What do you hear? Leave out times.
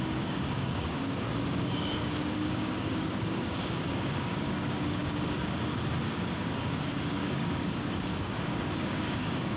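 Steady city traffic rumble with a vehicle engine droning and shifting slowly in pitch.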